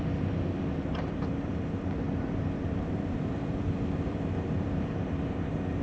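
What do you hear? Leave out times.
Steamship Wilfred Sykes, a Great Lakes freighter, passing close by with a steady machinery hum made of several steady tones.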